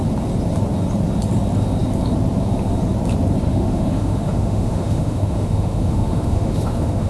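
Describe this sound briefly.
A person chewing a soft pork-patty sandwich on a bun, faint small mouth clicks over a steady low hum.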